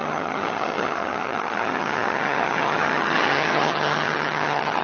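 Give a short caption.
Trams and road traffic passing on city streets.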